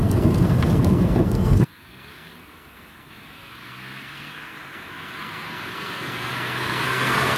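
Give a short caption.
Inside a moving car's cabin: steady low road and engine rumble with a patter of small rattles.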